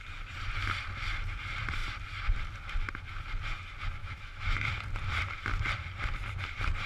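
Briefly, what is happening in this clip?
Wind buffeting the microphone with a steady low rumble, over the crinkling rustle of a paraglider's nylon wing being bundled up and carried, with irregular crackles throughout.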